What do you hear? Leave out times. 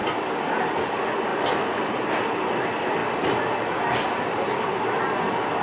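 Indian Railways passenger coach of the Karnataka Sampark Kranti Express rolling along the track, heard from on board as a steady rumble of wheels and running gear. A handful of sharp clicks and knocks come at irregular intervals.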